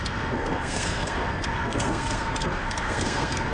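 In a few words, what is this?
wind noise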